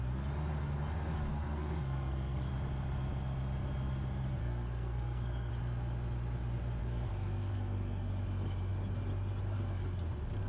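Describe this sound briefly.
Engine of a side-by-side 4x4 utility vehicle running steadily as it drives along a sandy dirt track.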